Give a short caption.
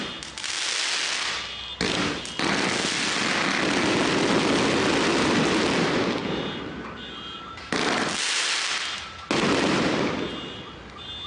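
Daytime coloured-smoke fireworks going off in quick succession.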